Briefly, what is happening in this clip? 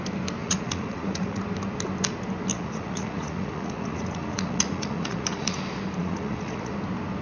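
Three-week-old kitten eating wet cat food from a bowl: rapid small wet clicks and smacks as it laps and chews.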